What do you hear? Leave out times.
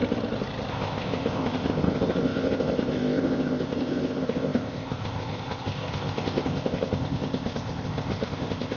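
Off-road vehicle engine running under constantly changing throttle on a rough dirt trail, its pitch rising and falling, with the revs dropping off briefly several times.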